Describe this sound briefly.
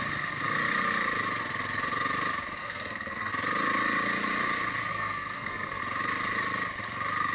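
Enduro motorcycle engine ridden off-road, its revs rising and falling throughout.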